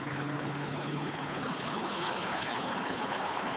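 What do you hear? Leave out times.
Steady highway traffic noise with the hum of heavy engines running.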